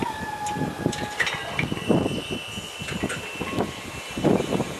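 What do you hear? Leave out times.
Choshi Electric Railway 2000-series electric car pulling out of a station.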